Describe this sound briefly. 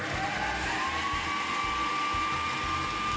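Electric food processor with a slicing disc running as potatoes are fed in and sliced.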